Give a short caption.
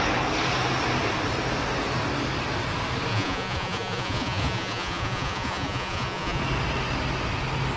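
Twin turbofan engines of a Sukhoi Su-30 fighter landing.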